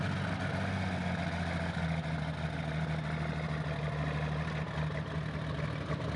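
Super Stock pulling tractor's engine running at low, steady revs as the tractor drives slowly along the track, the pitch holding even throughout.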